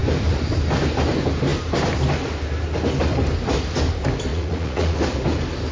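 Passenger train running along the line, heard from aboard: the wheels give irregular clickety-clack knocks over rail joints over a steady low rumble.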